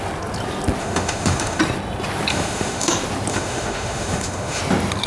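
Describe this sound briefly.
A fork clinking and scraping against a bowl and plate as someone eats: a few scattered light taps.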